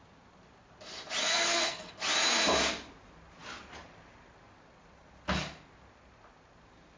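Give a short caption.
Drill with a crosshead bit driving a long wood screw into timber.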